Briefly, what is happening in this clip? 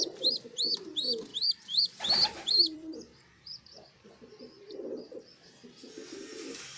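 Pigeon squabs begging.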